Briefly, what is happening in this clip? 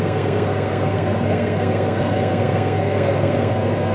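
A steady machine hum with a thin constant tone over it, unchanging throughout. Its source cannot be pinned down.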